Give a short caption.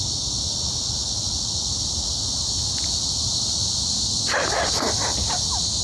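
Insects singing in a steady, high, continuous chorus.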